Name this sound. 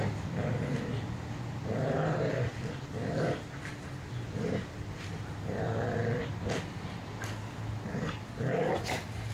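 dog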